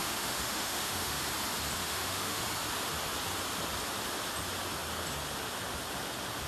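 Steady rush of water pouring over a low stepped weir into a pond, an even, unbroken noise.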